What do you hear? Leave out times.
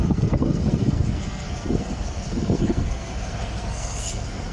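Class 66 diesel-electric freight locomotive's two-stroke V12 diesel engine running as it hauls a train of wagons slowly along yard tracks: a steady low rumble.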